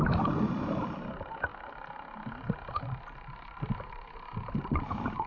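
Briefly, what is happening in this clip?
A diver's breathing heard underwater.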